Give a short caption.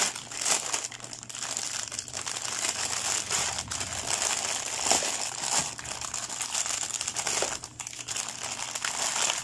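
Thin clear plastic packaging bags crinkling and rustling as hands handle and open them.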